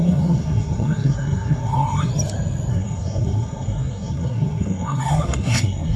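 Outdoor ambience with a steady low rumble, over which come two brief high squeaky animal calls: one that sweeps sharply upward about one and a half seconds in, and one that slides downward about five seconds in, followed at once by a sharp click.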